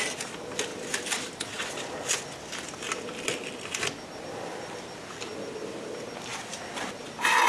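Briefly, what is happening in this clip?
Handling noises from a metal quart paint can and a plastic mixing cup on a workbench: rustling, light clicks and knocks as the can is set down and its lid and masking tape are handled.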